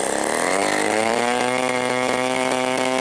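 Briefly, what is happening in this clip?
A 17cc two-stroke petrol model-aeroplane engine running on a test stand with its propeller turning.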